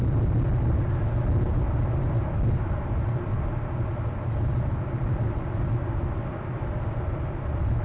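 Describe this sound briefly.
Loud, steady low rumble of wind and surf on an outdoor camera microphone, with no distinct calls standing out.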